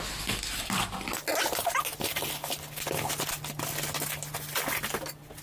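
Cardboard shipping tube being opened and a paper-wrapped canvas roll pulled out of it: irregular rustling, crinkling and scratchy tearing of cardboard and paper, with small knocks, busiest in the middle and dying away near the end.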